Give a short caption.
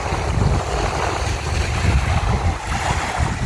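Wind buffeting the microphone in an uneven low rumble, over a soft, steady hiss of small waves washing onto a sandy shore.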